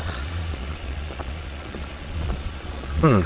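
Low steady rumble of wind on a phone's microphone outdoors. A short "hmm" is voiced near the end.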